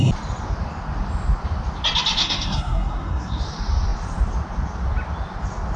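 Newborn Boer–Nubian cross goat kid bleating once about two seconds in, a short, high, wavering cry.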